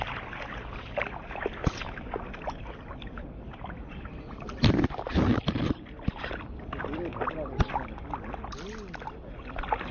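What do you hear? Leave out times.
Water splashing and gurgling as a husky wades through a shallow stream, picked up by a camera on its collar just above the water.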